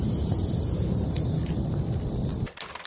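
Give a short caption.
Outdoor ambience: a steady hiss.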